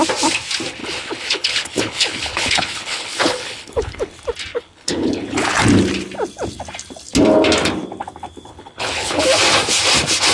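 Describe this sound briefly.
Scouring sponge scrubbed hard against a round metal poultry water pan in fast, repeated scraping strokes, with a few short clucks from hens.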